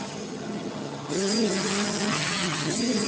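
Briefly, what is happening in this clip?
Several dirt bike engines revving up and down on a dirt track, their pitch rising and falling over and over.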